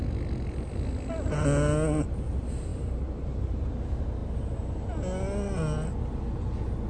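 A sleeping French bulldog snoring: two short, pitched, wavering snores, a strong one about a second in and a fainter one about five seconds in, one with each breath. Under them is the steady low rumble of the moving car, heard from inside the cabin.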